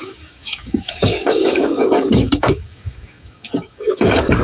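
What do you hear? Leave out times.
A goat being hand-milked, with milk squirting in separate spurts into a steel pail.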